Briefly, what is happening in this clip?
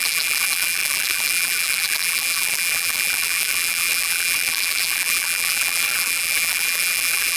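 Steady hiss with a thin high whine, with faint scratchy rasps here and there as small walnut and maple cubes are rubbed by hand against sandpaper on a sanding block to ease their corners.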